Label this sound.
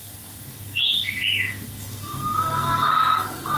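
bird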